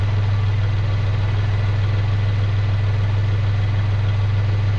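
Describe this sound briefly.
Kubota compact tractor's diesel engine idling, a steady deep hum that never changes speed.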